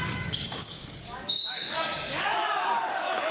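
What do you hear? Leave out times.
A basketball bouncing on a hardwood gym floor among the shouts of players and spectators, echoing in a large gym.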